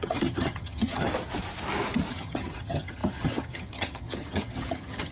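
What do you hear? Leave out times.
A large cardboard box being opened by hand: packing tape pulled off and cardboard flaps folded back, with scattered knocks and rustling of cardboard.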